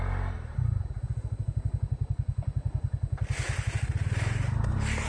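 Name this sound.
engine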